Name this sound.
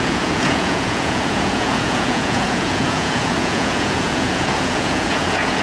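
river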